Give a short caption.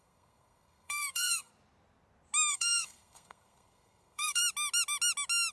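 Squeaky dog toy squeezed again and again: short high squeaks that rise and fall in pitch, some single and some in quick runs of three or four.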